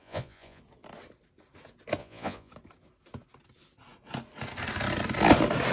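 A cardboard shipping box being opened by hand: a few light taps and clicks, then, from about two thirds of the way in, a couple of seconds of loud tearing and crinkling of the packaging.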